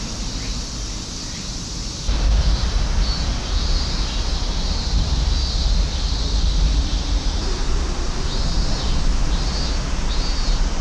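Insects chirping in repeated pulses over faint outdoor ambience. A low rumble comes in about two and a half seconds in.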